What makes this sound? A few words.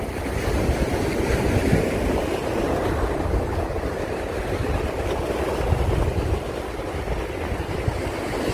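ocean surf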